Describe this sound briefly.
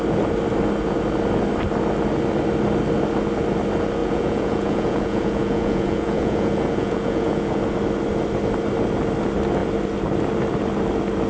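A vehicle's engine running at a steady pitch while cruising, mixed with wind and road noise.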